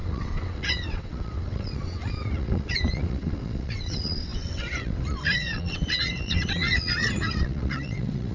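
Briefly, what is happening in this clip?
A flock of seagulls calling.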